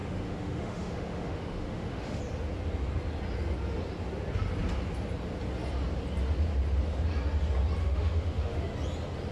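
Escalator running: a steady low rumble with a faint hum over it, growing louder about six and a half seconds in as the ride nears the bottom landing.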